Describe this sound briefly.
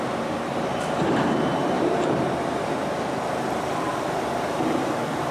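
New York City subway train standing at a terminal platform, with a steady machinery hum.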